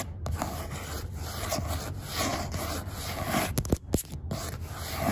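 Long acrylic fingernails scratching quickly back and forth over a textured printed sign, the scratching swelling and fading with each stroke. A few sharp nail taps come in the last two seconds.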